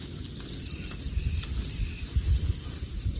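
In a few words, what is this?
ambient noise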